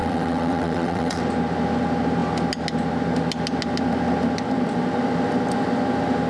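Sunstone Orion LZR 100 benchtop laser welder firing a quick run of pulses into 14 karat gold filler wire, heard as about nine sharp clicks, most of them close together in the middle. A steady machine hum runs under them throughout.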